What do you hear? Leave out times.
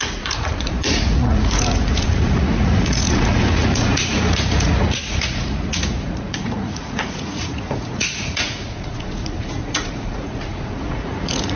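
Socket torque wrench ratcheting as the handlebar clamp bolts are tightened: scattered sharp clicks.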